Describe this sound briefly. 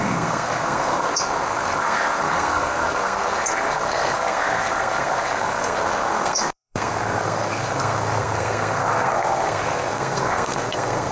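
A flock of waterfowl calling continuously, many overlapping honking calls, with a few thin, high chirps of small birds over them.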